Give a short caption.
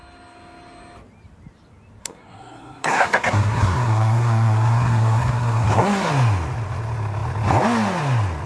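Honda CB1000R's inline-four engine: a faint steady electric whine with the ignition switched on.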